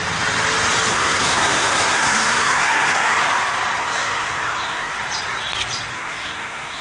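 A car passing on the road: its noise swells to a peak about two and a half seconds in and then fades. A single sharp click comes near the end, with faint bird chirps.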